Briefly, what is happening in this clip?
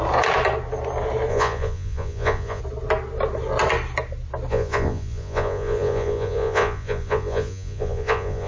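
Steel ball of a wooden BRIO tilting labyrinth rolling over the board and knocking against the maze walls.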